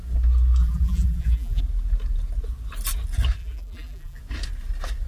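Close-up chewing of fried chips and chicken: soft wet mouth clicks and crunches scattered through, with one dull knock about three and a half seconds in.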